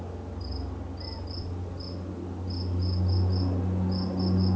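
Low, steady drone of an AT-502B Air Tractor's turboprop engine and propeller as the crop duster flies past, growing louder. Over it, an insect chirps in short, high pulses, several a second in little runs.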